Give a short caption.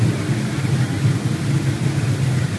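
A steady low motor-like hum that wavers slightly in level, with faint rustling as fabric is spread out by hand.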